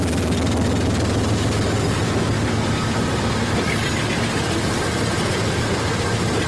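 Canadian Pacific GE diesel-electric locomotives passing close by under power, one of them smoking hard: a loud, steady, deep engine drone.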